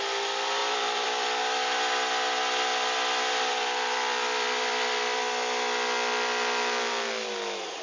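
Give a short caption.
A single-engine float plane's engine and propeller, heard inside the cabin.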